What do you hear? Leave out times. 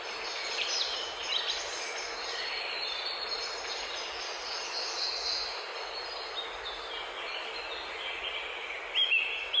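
Several songbirds singing and calling over a steady background hiss.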